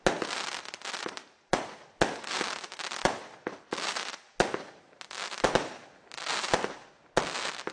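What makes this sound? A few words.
fireworks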